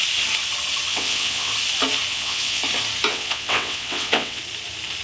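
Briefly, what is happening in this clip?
Cauliflower, potato and peas sizzling in hot oil in a non-stick kadai while being turned over with a wooden spatula: a steady sizzle.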